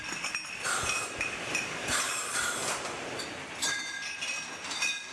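Glass wine bottles clinking and knocking against each other and the machinery on a bottling line, with short ringing glass tones and irregular mechanical knocks.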